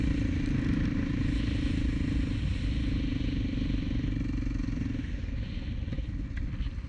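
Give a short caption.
Honda TRX400EX quad's single-cylinder four-stroke engine running under throttle while riding.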